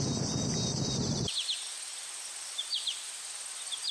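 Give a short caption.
Insect ambience: a steady high insect drone over a low background rumble.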